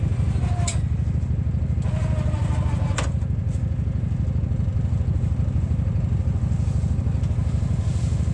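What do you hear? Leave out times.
Gleaner combine's diesel engine running steadily while it stands still. Over it come short scrapes and rustles as tangled stalks and weeds are pulled by hand out of a plugged header.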